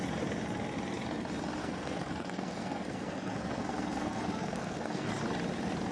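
Loud, steady engine noise with no clear breaks.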